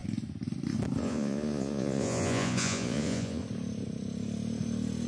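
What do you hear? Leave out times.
A 150 cc dirt bike's engine running and revving.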